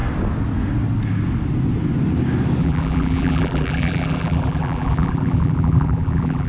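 Wind buffeting the camera microphone, a loud, fluttering low rumble, with road traffic passing close by.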